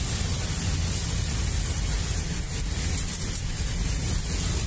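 Wind buffeting the microphone: a loud, steady, flickering rumble with a hiss over it.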